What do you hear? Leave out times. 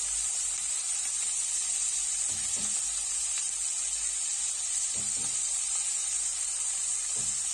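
Onion, capsicum and tomato frying in a metal kadai with a steady sizzle. A few faint knocks of a spoon on the pan come through it.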